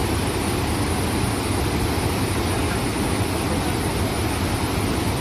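Athirappilly waterfall in full flow: a steady, even rush of falling water, heavy in the low end.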